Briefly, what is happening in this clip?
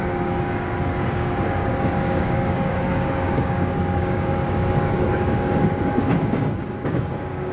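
JR 117-series electric train heard from inside the passenger car at speed: its DC traction motors and gears give a loud, steady whine over the rumble of the wheels.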